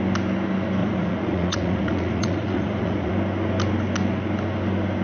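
Black plastic ladle stirring egg white into simmering hot and sour soup, knocking against a nonstick pan in a few sharp, irregular clicks over a steady low hum.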